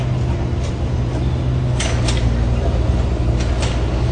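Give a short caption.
Low, steady jet-engine rumble of an Airbus A380 overhead, slowly fading as it moves away. Scattered light clicks sound over it.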